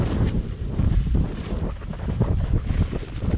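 Wind buffeting the microphone of a pole-mounted action camera during a fast descent on snow, an uneven low rumble, mixed with short scraping sounds of sliding over the snow.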